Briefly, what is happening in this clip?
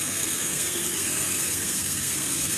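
BNSF freight train cars, tank cars and autoracks, rolling past: a steady rumble and rush of steel wheels on the rails with a high hiss.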